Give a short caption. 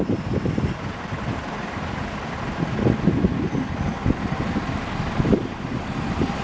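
Heavy diesel vehicle running.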